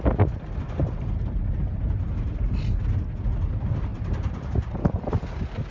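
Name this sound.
rumble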